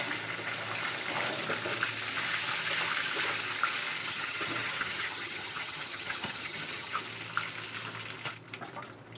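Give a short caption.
Whole tilapia frying in hot oil in a wok: a steady sizzle with crackling spatter and occasional clicks and scrapes of a metal spatula against the pan.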